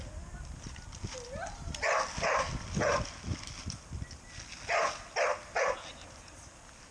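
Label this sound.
dog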